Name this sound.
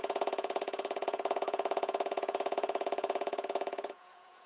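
leather stamping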